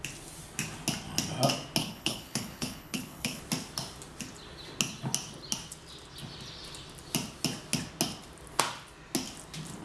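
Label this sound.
fork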